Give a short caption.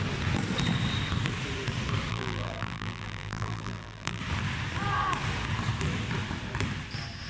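Basketball being dribbled, bouncing repeatedly on a hardwood gym floor, with short squeaks of sneakers on the court a few times.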